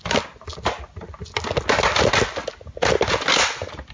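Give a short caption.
Irregular thuds, clicks and rustling from a phone being handled and carried about during a Nerf battle, with occasional louder knocks.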